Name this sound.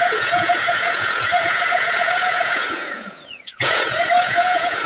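paint sprayer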